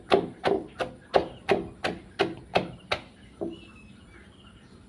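A wooden pestle pounding chopped banana, chilies and star gooseberries in a mortar to make tam kluay: about ten steady thuds, roughly three a second. They stop a little after three seconds in, with one softer last thud.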